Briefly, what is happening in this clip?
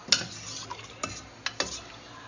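Metal spoon scraping and clinking against a stainless steel pot as cooked pork pieces are spooned out into a pan.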